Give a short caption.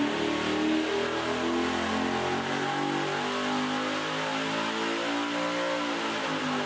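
427-cubic-inch LS V8 on an engine dyno, running at a steady idle. After a cut it makes a dyno pull.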